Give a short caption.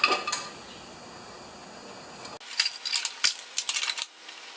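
Hand work on a Briggs & Stratton push-mower engine.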